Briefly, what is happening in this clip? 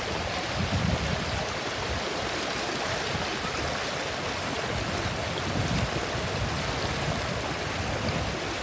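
Shallow rocky mountain stream rushing over boulders and stones in small rapids: a steady, even rush of water.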